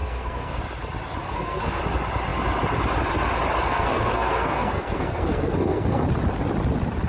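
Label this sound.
garbage truck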